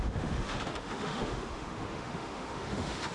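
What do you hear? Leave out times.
Shallow river rapids rushing around a kayak, with repeated splashes of the paddle blades and wind buffeting the microphone.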